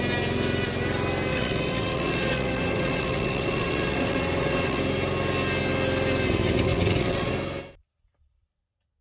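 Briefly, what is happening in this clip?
Electric hand planer shaving a log, with the steady running of the portable gasoline generator that powers it underneath.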